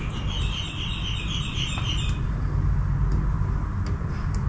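A bird calling through an open window: a quick run of short high notes, about four a second, that stops a little over two seconds in, over a low steady hum.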